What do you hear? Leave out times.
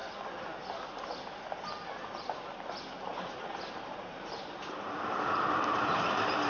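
Tram passing close by.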